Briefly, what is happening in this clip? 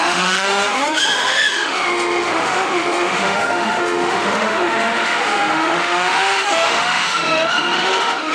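Nissan 350Z's V6 revving up and down over and over while it drifts in circles, its spinning rear tyres screeching continuously.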